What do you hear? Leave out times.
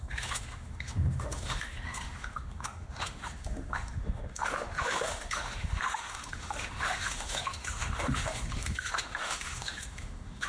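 Water sloshing and splashing in a sink as hands rub and scoop bathwater over a small monkey, in irregular bursts throughout.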